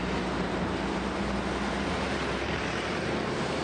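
Heavy road traffic: container trucks and lorries driving past with a steady engine drone and tyre noise.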